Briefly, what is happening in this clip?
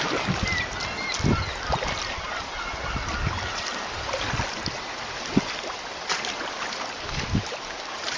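Seawater splashing and lapping against a sea kayak's hull as it is paddled, with wind buffeting the microphone and a few faint seabird calls from the cliffs.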